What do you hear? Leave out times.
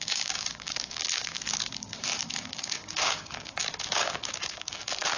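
Foil-lined Topps trading-card pack wrapper crinkling and crackling as it is opened and the stack of cards is pulled out.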